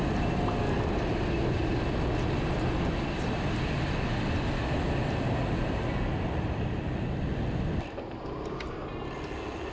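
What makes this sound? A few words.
wind noise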